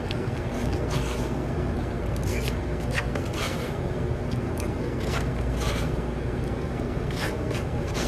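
Metal spoon scraping and clicking against a small bowl while eating: short scattered scrapes and ticks over a steady low hum.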